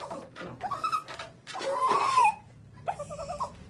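Havanese dog whining and whimpering in several short cries that bend up and down, the loudest a rising-then-falling whine about two seconds in, then a quick run of small whimpers.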